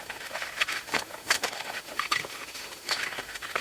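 Scattered light clicks and scrapes of hands feeding a turn-signal wire and contact into a steel Vespa P200E side cowl and working it behind the cowl's little tabs, with a sharper tick at the start.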